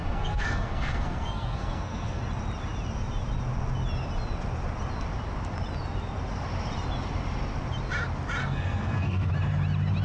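Outdoor wind rumbling on the microphone, with a few short bird calls. From about eight and a half seconds in, a steady low hum and a fast, evenly repeated high chirping join it.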